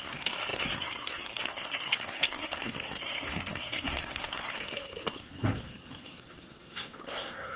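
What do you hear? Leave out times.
Malabar spinach and fish-head curry boiling hard in an aluminium pot, bubbling and hissing.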